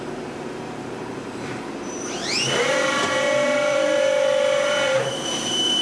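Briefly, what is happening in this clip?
A machining center running a program.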